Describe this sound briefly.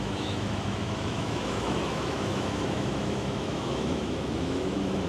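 Motor scooter engine running on the move with road and traffic noise.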